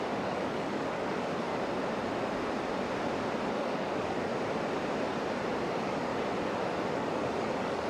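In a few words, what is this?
river weir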